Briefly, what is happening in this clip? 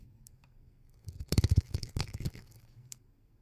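A knife blade slicing through a scored bar of soap, the small cubes breaking off with crisp crackling and crunching.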